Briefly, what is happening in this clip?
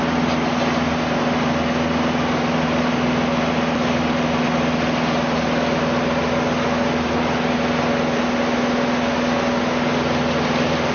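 Outboard motor running steadily with the boat under way, a constant hum, over a steady rush of water from the wake.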